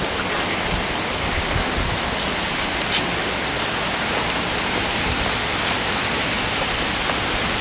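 Steady outdoor background hiss, with a few faint clicks and light rustling as a hand pats a Shiba Inu's fur.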